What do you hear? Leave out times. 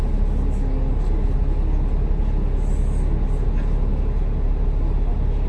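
A city bus's engine and road noise, a steady low rumble, heard from inside the moving bus.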